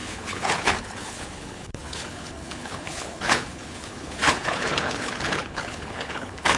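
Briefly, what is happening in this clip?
Plastic bags and sacks being handled while rations are packed: several short crinkling rustles.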